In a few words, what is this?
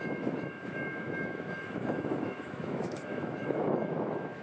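freight train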